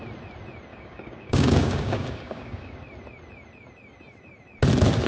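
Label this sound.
fireworks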